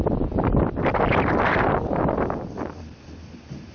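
Wind buffeting the camera's microphone in loud, uneven gusts, falling to a much quieter hiss about three seconds in.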